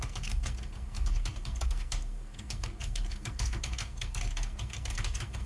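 Computer keyboard typing: a long run of quick, fairly faint keystrokes over a steady low hum.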